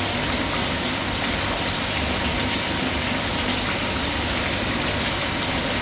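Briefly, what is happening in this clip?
Steady rain falling, an even continuous patter.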